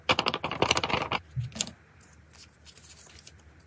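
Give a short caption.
Paper handled close to the microphone: irregular bursts of rustling, crinkling and tearing as a handmade paper blind bag is opened and its folded paper cards are unfolded.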